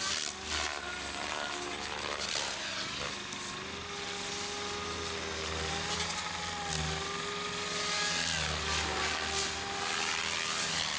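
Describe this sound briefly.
Electric SAB Goblin 700 RC helicopter flying 3D aerobatics: a motor-and-rotor whine with the swish of the main blades. Its pitch keeps rising and falling as the helicopter flips and changes rotor load.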